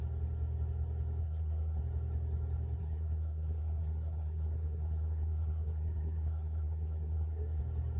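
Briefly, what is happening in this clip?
A steady low machine hum with several faint steady tones above it, unchanging in level throughout.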